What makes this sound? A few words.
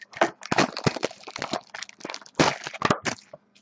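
plastic wrapper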